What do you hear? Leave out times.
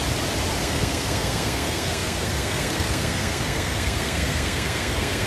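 Wide curtain waterfall in heavy flow, water pouring over a rock ledge into a churning pool: a steady, even rush with a deep low-end rumble.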